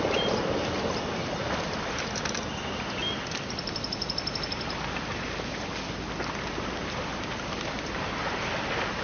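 African bush riverside ambience: a steady noisy wash, with insects buzzing in short high bursts about once a second. About three and a half seconds in there is a quick bird trill of around ten notes, with a few scattered chirps.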